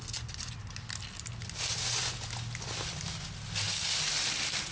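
Scissors snipping foam pipe insulation, giving short crisp clicks, with two louder rustling stretches about two and four seconds in. A steady low hum runs underneath.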